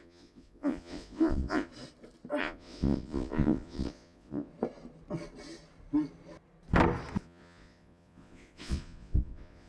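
A gagged man's muffled groans and heavy panting through the cloth gag, in short irregular bursts, with one louder burst about six and a half seconds in, dying away near the end.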